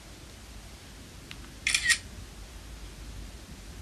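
A brief, sharp double click about two seconds in, against near silence.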